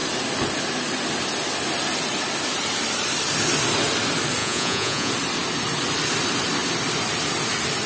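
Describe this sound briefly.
A high-pressure car-wash wand sprays water onto a car's bodywork with a steady hissing rush.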